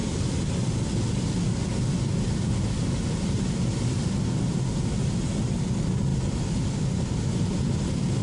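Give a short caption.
Acura TSX driving on a snow-covered road, heard from inside the cabin: steady tyre and road noise over the engine hum.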